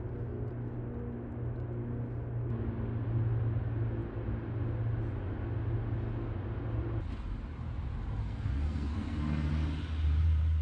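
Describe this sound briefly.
A small truck's engine approaching on a snowy road, its sound echoing long off the tunnel and concrete walls.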